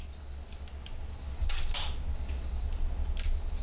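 Small clicks and taps of screws and a plastic fan being handled and fitted into a 3D printer's plastic fan shroud, about four light ticks with the loudest about two seconds in.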